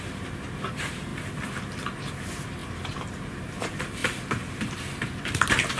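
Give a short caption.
Pembroke Welsh corgi scrabbling across a hard floor: claws clicking and the body scraping in short bursts, about three main bouts with scattered single clicks between. The dragging comes from hind legs weakened by degenerative myelopathy.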